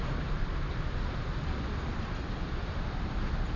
野柳地質公園, Wanli District - Next to the dike
Next to the dike, Sound of the waves, Consumers slope block
Sony PCM D50+ Soundman OKM II
Wanli District, New Taipei City, Taiwan, 25 June